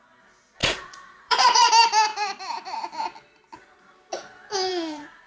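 Baby laughing: a quick run of giggling pulses, then a couple of longer laughs that fall in pitch. A short knock is heard about half a second in, just before the laughter starts.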